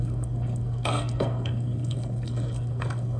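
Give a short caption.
Scattered light clicks and clinks of an aluminium pot, chopsticks and a metal spoon being handled on a table, over a steady low hum.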